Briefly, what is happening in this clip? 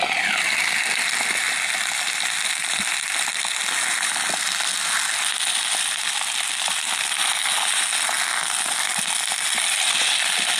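Seasoned chicken pieces sizzling and crackling in hot oil in a Tierra Multi Flypan frying pan on a Trangia stove.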